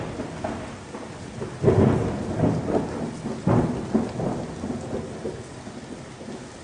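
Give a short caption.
Thunderstorm.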